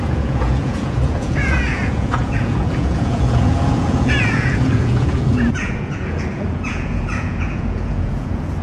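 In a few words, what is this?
bird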